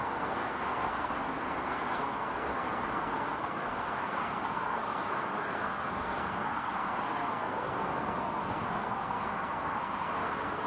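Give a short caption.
Ryanair Boeing 737-800's two CFM56 turbofan engines at takeoff power, a loud continuous rush as the jet rolls and climbs out.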